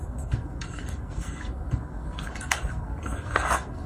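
Hands handling small plastic phone accessories and packaging: scattered light clicks and taps, with a short rustle a little before the end.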